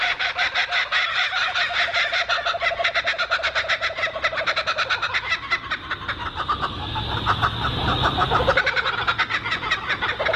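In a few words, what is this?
animal call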